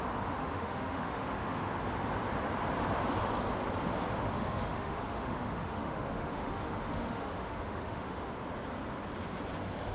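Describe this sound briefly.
City street traffic.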